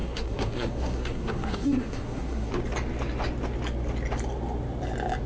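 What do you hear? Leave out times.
A person chewing a mouthful of soft bread close to the microphone, with faint, irregular mouth clicks and smacks.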